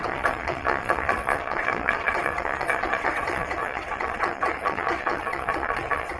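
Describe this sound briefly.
Applause.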